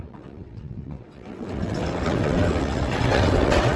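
Metal roll-up door rattling as it is raised, starting about one and a half seconds in.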